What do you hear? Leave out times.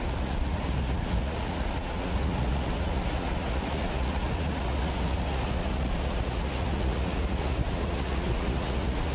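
Dettifoss, a large glacier-fed waterfall, pouring over its brink: a loud, steady rush of falling water, heaviest in the low rumble.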